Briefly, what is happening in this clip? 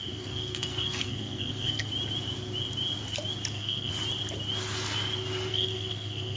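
A chorus of calling frogs making a steady, high, fluttering trill.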